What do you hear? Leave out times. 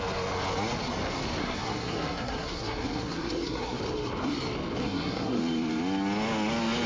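Motocross bike engine revving up and down, its pitch rising and falling again and again as the rider accelerates, shifts and slows through the turns.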